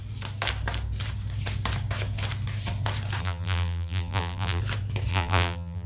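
Tarot cards being shuffled by hand, a quick run of soft papery clicks, over a steady low hum.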